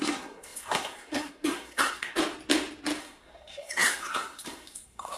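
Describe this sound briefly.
Ice being bitten and chewed close to the microphone.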